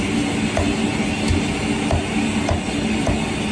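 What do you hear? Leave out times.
A steel cleaver chopping cooked chicken pieces on a wooden chopping block.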